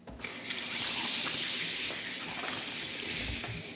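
A steady hissing rush that starts abruptly about half a second in and cuts off just before the end.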